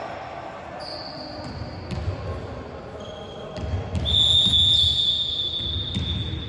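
Volleyball rally in a large sports hall: the ball thuds off players' arms and hands several times, loudest about four and a half seconds in, with players' calls. A steady high-pitched tone sets in about halfway and holds to the end.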